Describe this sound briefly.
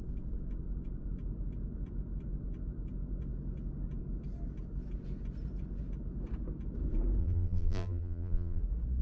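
Steady low rumble of a car driving slowly, heard from inside the cabin.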